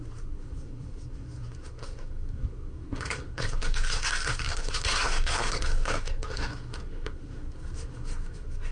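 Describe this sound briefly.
Football trading cards handled and flipped through by hand.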